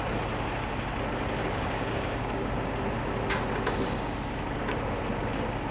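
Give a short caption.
Heavy diesel truck engines running, a steady loud drone.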